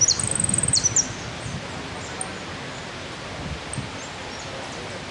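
A jilguero finch singing a quick run of high, sharp notes and a fast trill, which stops about a second in. After that only faint scattered chirps are heard over steady outdoor background noise.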